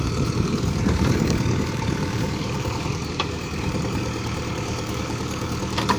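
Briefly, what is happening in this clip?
JCB 3DX backhoe loader's diesel engine running as the backhoe arm digs soil and swings it over to a tractor trolley.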